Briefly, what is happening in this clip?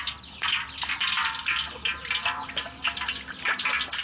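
Chickens clucking and a rooster crowing, mixed with repeated sharp clicks and taps of a wooden spoon against a steel mixing bowl.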